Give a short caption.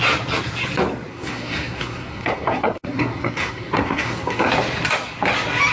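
Irregular metallic knocks, clanks and scrapes as a partly cut-off steel quarter panel is pried and worked loose with a long flat bar.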